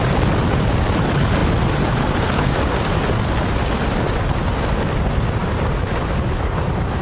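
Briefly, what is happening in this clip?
Rockslide: rock breaking off a roadside cliff and crashing down onto the road.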